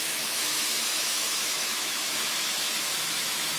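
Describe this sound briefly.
Twin turboprop engines of a Dornier 228 running as it taxis close by.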